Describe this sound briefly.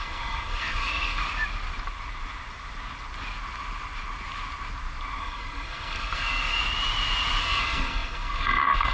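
Wind rushing past the camera during a tandem paraglider flight, with a steady high whine and higher wavering whistles that come and go. A quick cluster of knocks and rattles.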